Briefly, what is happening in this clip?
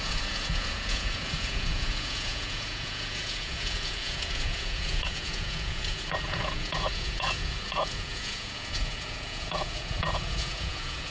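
Petrol lawn mower engine running steadily on a radio-controlled mower.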